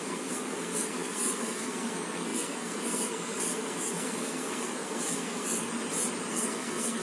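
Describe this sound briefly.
Pencil lead scratching on paper in short, repeated strokes as lines are sketched, over a steady background hiss.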